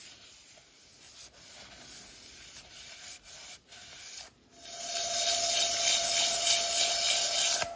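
A cloth rubbing by hand over a turned oak and beech bowl standing still on the lathe, in short strokes with brief pauses. About four and a half seconds in, the lathe starts, bringing a steady motor whine and a much louder rushing rub against the spinning wood.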